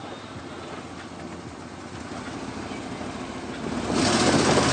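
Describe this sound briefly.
Chevy Suburban on the move, heard from a microphone held out the window beside the front tyre: steady road and tyre rumble.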